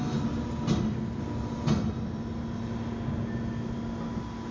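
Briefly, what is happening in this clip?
Dintek 50 auger-flight bending machine running with a steady hum while a steel flight segment is bent in its die.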